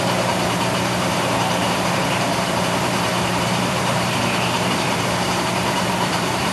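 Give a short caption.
Steady low hum with a hiss over it from a running reef aquarium's pumps and water circulation, unchanging throughout.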